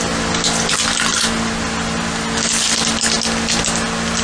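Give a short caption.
Aluminium foil and wax paper wrapping crinkling and rustling around a burrito as it is handled and opened.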